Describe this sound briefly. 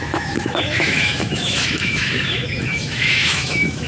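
Small birds chirping and twittering in the background, short high notes coming again and again. A few sharp taps cut through.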